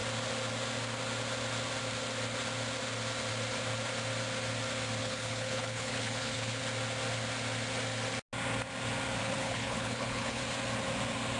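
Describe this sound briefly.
John Deere C670 combine harvester running steadily while cutting and threshing oilseed rape: a constant engine and machinery hum.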